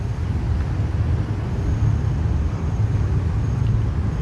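Road traffic: a steady low engine rumble, with a hum that grows stronger about two seconds in.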